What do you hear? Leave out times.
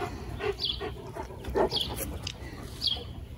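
Large dogs panting softly at close range.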